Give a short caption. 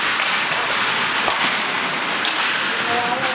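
Ice hockey rink sound: skates scraping the ice, sticks and puck clacking with sharp knocks, and players calling out.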